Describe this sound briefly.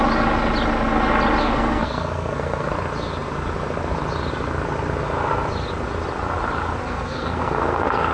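Small helicopter flying overhead, its rotor and engine making a steady drone.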